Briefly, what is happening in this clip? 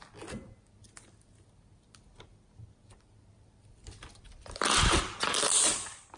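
White fluffy slime being squeezed, stretched and folded by hand, crackling and popping with many small clicks as air pockets burst.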